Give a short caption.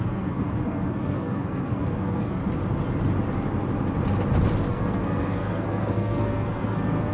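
Cabin noise inside a Mercedes-Benz Sprinter minibus on the move: steady engine hum and road noise, with a few brief louder rushes.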